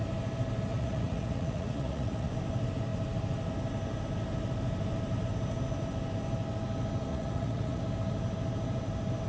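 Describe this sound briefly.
Helicopter cabin noise in flight: a steady low engine and rotor drone with a constant whine over it, unchanging throughout.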